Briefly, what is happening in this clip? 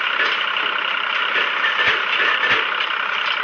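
A motor running steadily, with scattered clicks and knocks, changing abruptly a few times.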